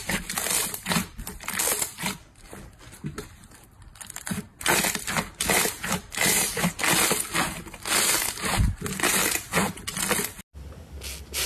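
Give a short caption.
Slime being squeezed and pressed by hand, giving dense, irregular crackling and popping.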